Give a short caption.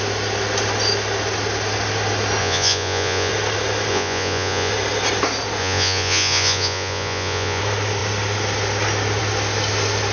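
Demolition excavators working on a concrete building: a steady low diesel drone with scattered crunching and clattering of broken concrete.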